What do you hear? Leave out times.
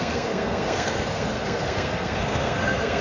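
Steady, even background noise with a low rumble and no distinct events; no single source stands out.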